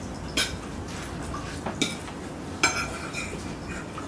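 A metal fork clinking and scraping against a plate of food: three short, sharp clinks about a second apart, with quiet room sound between.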